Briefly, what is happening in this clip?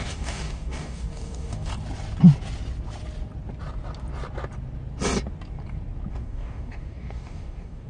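Close-up chewing and biting of a burger, with soft crunches and mouth noises over a faint steady hum.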